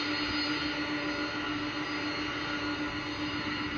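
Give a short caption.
Boeing 747 Dreamlifter's four Pratt & Whitney PW4062 turbofan engines running steadily as the jet taxis close by: a loud, even rush with a steady low hum and a high whine.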